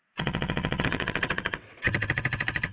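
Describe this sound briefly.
M249 light machine gun firing 5.56 mm rounds in three short bursts of automatic fire.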